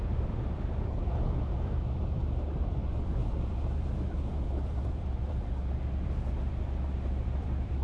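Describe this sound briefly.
Ram 2500 Power Wagon pickup driving slowly up a dirt track: a steady low engine drone with tyre noise over gravel, holding an even level throughout.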